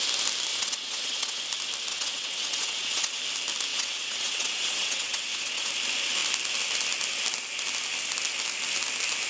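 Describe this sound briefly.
Three silver 'Traumsterne' indoor spark fountains burning together.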